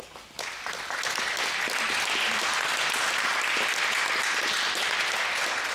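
Audience applauding: many hands clapping that start about half a second in, build to a full round of applause, then begin to ease off near the end.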